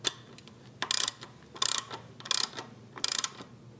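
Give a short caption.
Ratchet wrench clicking in a series of short bursts as a socket runs down the bearing-cap nuts on the crankshaft of a Citroën U23 engine, with faint small metal clicks before the first stroke.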